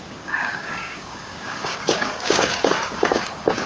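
Mostly quiet, with a loose string of faint short clicks and knocks, about eight, in the second half.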